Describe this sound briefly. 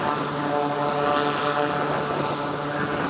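Jet engine noise on a flight line.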